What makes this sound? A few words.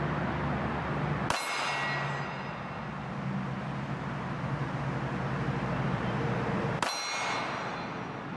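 pistol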